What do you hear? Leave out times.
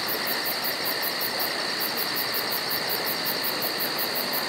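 Steady background chorus of insects chirring, a high, even, unbroken drone with a fast regular pulsing in its upper range.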